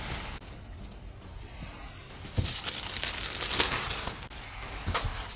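Plastic cling film crinkling and rustling as it is handled and peeled off coiled dough buns, loudest from about two and a half to four and a half seconds in.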